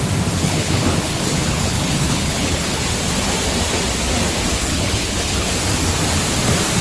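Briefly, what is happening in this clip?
A waterfall heard from right behind its falling curtain of water: a steady, dense rush of water crashing down, unbroken throughout.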